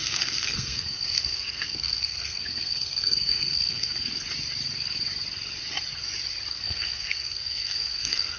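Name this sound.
insect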